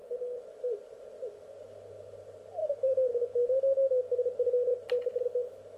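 Morse code (CW) signals heard through the Elecraft K1 transceiver's receiver while its tuning knob is turned: a single keyed tone whose pitch slides as the dial moves onto a stronger station about two seconds in. One sharp click a little past the middle.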